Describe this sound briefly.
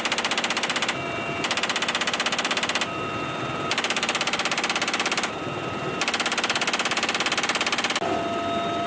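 Helicopter turbine whine and rotor noise inside the cabin.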